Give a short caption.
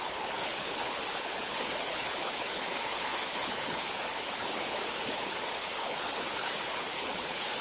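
Oak Creek rushing steadily down a sandstone chute and over small ledges, a continuous, even rush of water.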